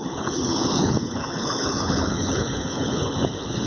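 Steady low background rumble of outdoor ambience, with a few faint clicks.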